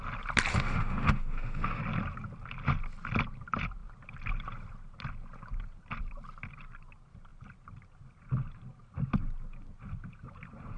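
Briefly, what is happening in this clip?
Kayak being paddled through surf: water rushing and splashing against the hull and the bow-mounted camera.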